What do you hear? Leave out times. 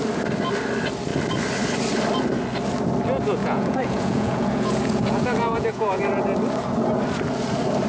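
Steady drone of a paramotor engine running, with wind noise on the microphone.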